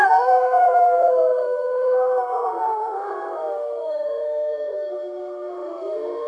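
A pack of wolves howling in chorus: several long howls at different pitches overlap, sliding slowly downward.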